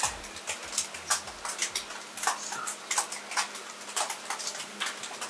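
Roller being worked through wet epoxy resin, making a run of irregular small sticky clicks and ticks, several a second.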